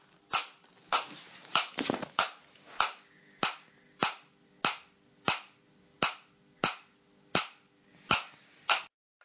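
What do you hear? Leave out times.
High-voltage capacitor discharges sparking through an electrode in a cup of water (Yutkin electrohydraulic effect).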